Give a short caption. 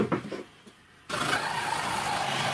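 Hacksaw cutting through a plastic pipe fitting.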